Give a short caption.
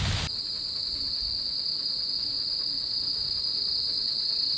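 Insects in forest keeping up a steady, high-pitched drone. Over it come scattered sharp crackles and snaps of dry leaves and twigs underfoot.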